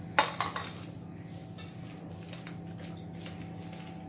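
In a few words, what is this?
food mixing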